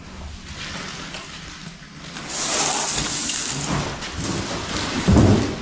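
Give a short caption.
Unboxing noises: foam and cardboard packaging being handled.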